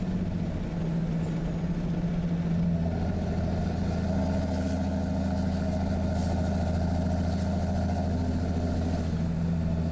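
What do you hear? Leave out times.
Loud 6.7L Cummins diesel with a straight-piped 5-inch side-exit exhaust pulling under load while towing, heard from inside the cab.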